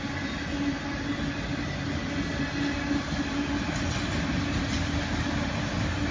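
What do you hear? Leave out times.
Freight train of autorack cars rolling past close by at speed: a steady, loud rumble and rush of steel wheels on rail. Brief high-pitched wheel squeals cut in several times.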